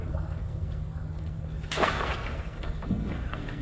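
A landing net swept into shallow water, with one sudden splash about two seconds in, over a low steady engine hum.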